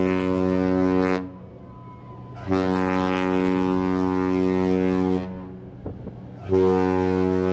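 Deep ship's horn sounding long, steady blasts of about three seconds each with short gaps between them: one ends about one and a half seconds in, a second follows, and a third starts near the end.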